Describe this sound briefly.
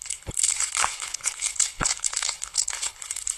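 Pokémon card booster pack's foil wrapper crinkling as it is handled and torn open. The crackles are irregular.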